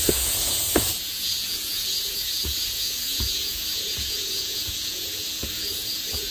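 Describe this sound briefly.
Footsteps on a rocky, leaf-covered forest trail over a steady hiss of insects.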